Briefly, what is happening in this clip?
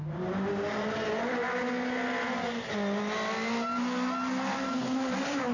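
Skoda Favorit rally car engine revving hard, its pitch rising through each gear and dropping again on lifts and shifts, over and over.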